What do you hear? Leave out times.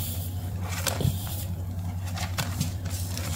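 Sponge soaked with Pinalen pine cleaner and dish soap being squeezed by hand: quiet wet squishes.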